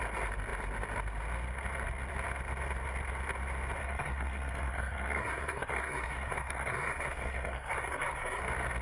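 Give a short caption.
Off-road buggy's engine running steadily as it drives along a dirt trail, heard from a camera mounted on the buggy.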